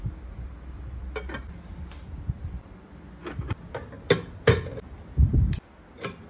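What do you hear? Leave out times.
Kitchen clatter of a pot and its glass lid being handled.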